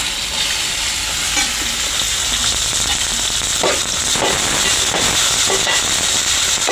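Sliced onions and green chillies sizzling in hot oil in an aluminium pan, stirred with a metal ladle that scrapes and clinks against the pan several times in the second half.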